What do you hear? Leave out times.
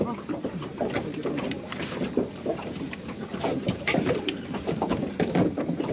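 Water slapping against the hull of a small anchored boat, with irregular knocks and clatter from fishing gear being handled on deck.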